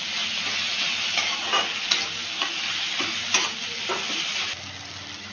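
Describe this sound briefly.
Onions, garlic and tomatoes sizzling in oil in a kadai, with a spatula scraping and knocking against the pan as they are stirred.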